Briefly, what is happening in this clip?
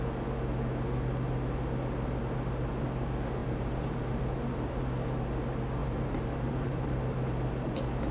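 Steady mechanical hum with a strong low drone and a hiss above it.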